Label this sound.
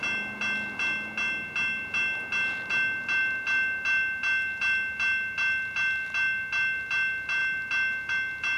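crossing bell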